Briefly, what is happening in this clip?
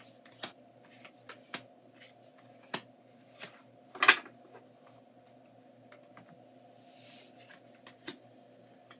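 Tarot cards being handled: scattered soft taps and rustles.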